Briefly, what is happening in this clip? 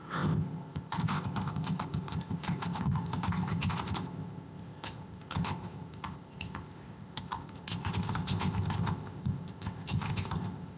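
Typing on a computer keyboard: irregular runs of key clicks broken by short pauses.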